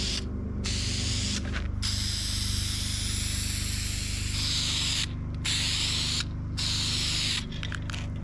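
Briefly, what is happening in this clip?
Aerosol spray-paint can (rattle can) hissing in long passes with short breaks between them, spraying paint onto metal door hardware.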